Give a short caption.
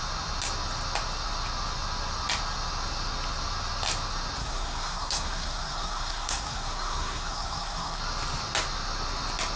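Lettuce leaves torn by hand into small pieces.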